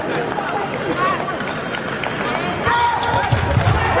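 Voices echoing through a large sports hall, mixed with footfalls and shoe squeaks of sabre fencers on the strip. A sharp stamp comes near the end.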